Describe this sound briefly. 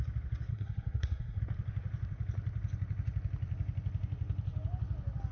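Small gas minibike engine running steadily at low speed, a fast even putter with no revving.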